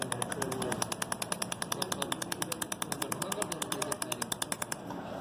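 Pulsed laser welding machine firing a rapid train of laser pulses into a metal piece, each pulse a sharp click, about ten a second. The pulsing stops about five seconds in.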